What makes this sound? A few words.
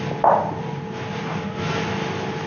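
hand mixing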